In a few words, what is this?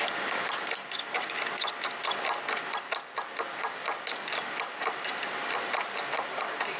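hand tool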